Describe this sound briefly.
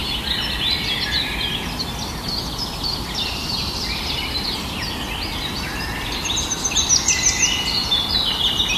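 A flock of small finches chirping and twittering without a break, many quick overlapping calls, over a low steady rumble of background noise.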